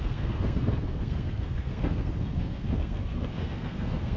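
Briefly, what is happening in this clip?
Wheels of a steel passenger coach rolling along the rails at speed: a steady rumble with a clickety-clack from the track.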